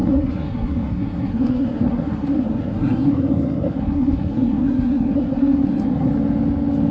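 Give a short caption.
Engine of a river passenger vessel running steadily while under way, a constant hum over a low rumble.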